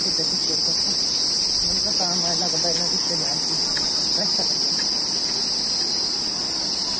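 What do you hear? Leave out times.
Insects shrilling in a steady, high-pitched continuous drone.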